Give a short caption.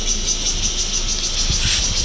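A steady, high-pitched chorus of insects, crickets or similar, shrilling in the garden vegetation.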